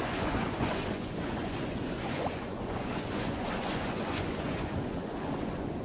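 Steady rush and splash of river water around a person wading through the shallows, with wind buffeting the microphone.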